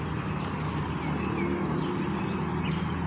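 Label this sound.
birds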